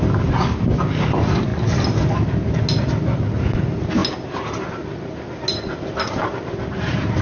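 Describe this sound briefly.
Two dogs play-wrestling on a fabric-covered couch: panting and scuffling, with scattered sharp clicks.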